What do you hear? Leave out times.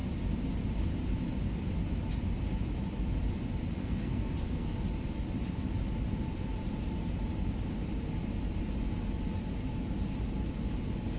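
Steady jet airliner cabin noise during the landing approach: a low rumble of engines and airflow heard from inside the cabin.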